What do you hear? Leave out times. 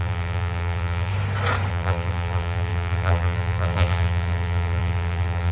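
Hitachi hydraulic excavator's diesel engine running with a steady low drone as the machine works.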